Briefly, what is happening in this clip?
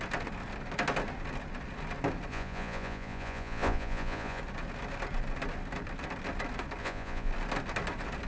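Steady rain falling on a window and surfaces, with scattered drips and taps and a few louder knocks.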